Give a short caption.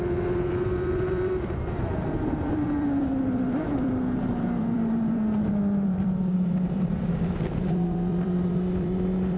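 Onboard sound of a 2004 Honda CBR600RR's inline-four engine on track, with wind rush.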